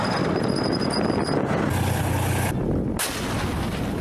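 A military tank running: a continuous loud, dense noise of engine and tracks, then a sudden loud blast about three seconds in, the tank's main gun firing.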